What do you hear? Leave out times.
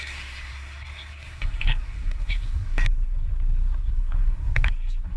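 A four-wheel drive's engine rumbling at low speed.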